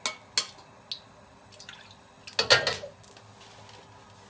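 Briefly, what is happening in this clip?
Metal ladle knocking and scraping against a steel wok while oil is ladled in: a few light clinks.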